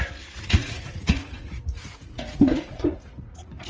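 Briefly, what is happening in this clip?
A metal basin being handled over dry leaves.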